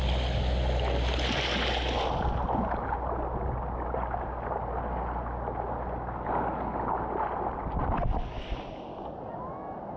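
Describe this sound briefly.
Ocean surf and rushing whitewater close around a helmet-mounted GoPro, with wind buffeting the microphone.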